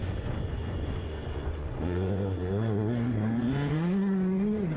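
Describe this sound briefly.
Husqvarna 125 cc two-stroke dirt bike engine under hard riding, revving up and down as the rider accelerates, shifts and backs off, its pitch climbing and falling again and again.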